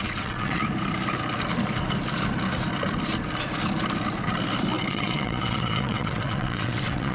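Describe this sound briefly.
Small outboard motor running steadily as the skiff moves, with water washing and splashing around the hull.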